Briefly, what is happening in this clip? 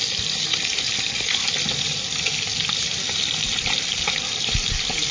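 Pieces of katla fish frying in mustard oil in an iron kadai: a steady sizzle.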